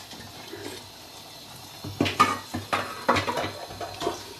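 A large metal cooking pan being rinsed at a kitchen sink, with water running. From about two seconds in there is a run of irregular clanks and knocks of the pan.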